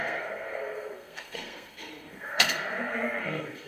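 Dorper sheep bleating: two long, hoarse bleats, the first fading out in the first second and a half, the second starting about two and a half seconds in.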